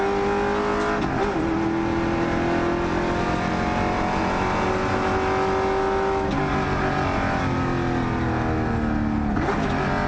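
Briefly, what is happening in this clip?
GT race car engine heard onboard at racing speed, its pitch climbing under acceleration, dropping sharply at each upshift and falling away under braking and downshifts.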